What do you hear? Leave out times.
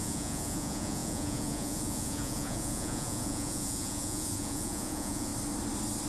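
Paint spray booth's air extraction running with a steady hum.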